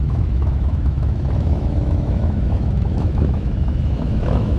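A line of Harley-Davidson V-twin motorcycles running steadily in slow traffic, a dense, continuous low engine sound, with some wind on the microphone.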